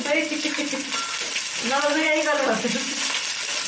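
A hotpot simmering on the table with a steady sizzling hiss, with a few light clicks of utensils against dishes. Low voices murmur twice over it.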